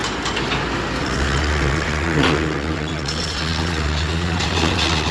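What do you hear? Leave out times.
Diesel engines of wheeled excavators and a wheel loader running steadily under load, with scattered knocks and crashes of walls and roofing being torn down.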